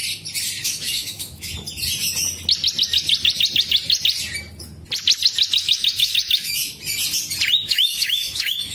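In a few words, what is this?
prinia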